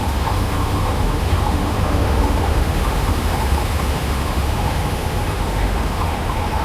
中華路五段375巷, Xiangshan Dist., Hsinchu City - In the channel below the track
In the channel below the track, Water flow sound, The train passes by, Zoom H2n MS+XY